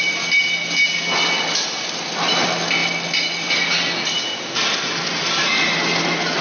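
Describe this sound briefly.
Automatic arc welder welding the foot ring onto a steel gas cylinder as it turns.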